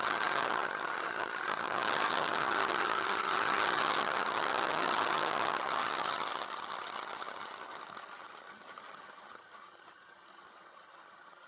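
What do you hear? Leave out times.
Onboard sound of a sport motorcycle on a race track.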